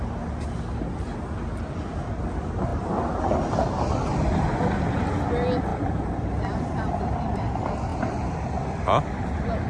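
Downtown street noise: a steady low rumble of passing traffic, with indistinct talking in the middle.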